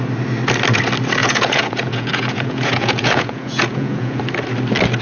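Handling noise from plastic packaging and a bag of BBs being moved about: irregular clicks and rustles, over a steady low hum.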